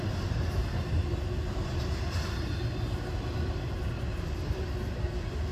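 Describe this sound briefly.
Double-stack container train rolling steadily past: the rumble of the well cars' wheels on the rails, with no break or change in level.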